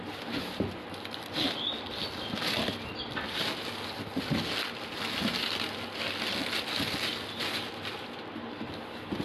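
Clear plastic bag crinkling and rustling as a cardboard box is pulled out of it and turned over, with irregular crackles and a few dull bumps of the box.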